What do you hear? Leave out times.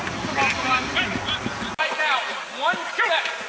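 Indistinct voices of players and coaches calling out across an open sports field, with a few sharp knocks.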